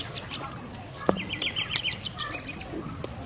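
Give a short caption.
Chewing and lip-smacking while eating roasted chicken off the bone, heard as scattered soft clicks. Birds call in the background in three quick runs of high chirps.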